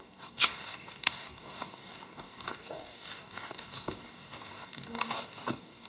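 Cloud slime made with instant snow being kneaded and pulled by hand in a bowl: irregular sticky crackles and crinkly snaps, the sharpest about a half and one seconds in. The slime is still stiff from too much activator while more snow is worked in.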